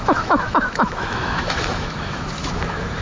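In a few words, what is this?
laughter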